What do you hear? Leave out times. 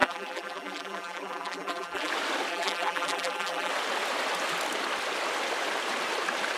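Shallow stream water rushing and rippling past close by, a steady, continuous wash.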